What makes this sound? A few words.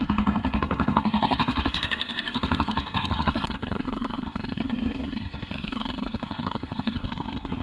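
motorcycle engine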